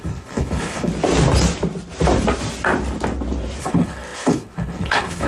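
Large cardboard shipping carton scraping and bumping as it is lifted off a plastic-wrapped, polystyrene-packed rowing machine, with rubbing stretches and a few sharp knocks.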